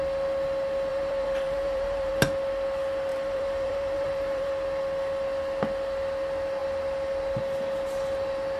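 A steady pure tone with a faint overtone, broken by two light clicks. Near the end it drops out for a moment and comes back at a slightly higher pitch.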